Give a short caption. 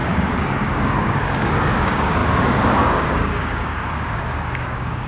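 Road traffic noise.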